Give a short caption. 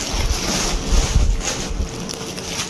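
Plastic courier mailer bags and polythene garment wrappers rustling and crinkling as they are handled and pulled open, with a faint steady hum underneath.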